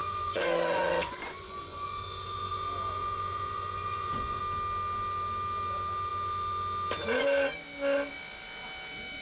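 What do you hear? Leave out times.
Electric pump of a hydraulic tube bender running with a steady, multi-tone whine as the ram bends steel tubing.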